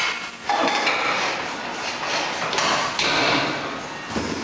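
A series of metallic clanks and knocks from a plate-loaded hack squat machine as its sled is racked and the lifter climbs out of the pads.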